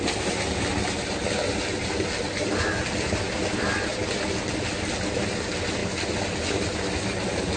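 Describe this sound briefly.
An engine running steadily at constant speed, a continuous droning hum.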